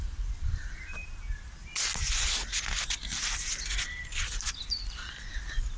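Footsteps and rustling as someone walks over grass, with a dense patch of rustling about one and a half seconds in, and a bird chirping faintly now and then.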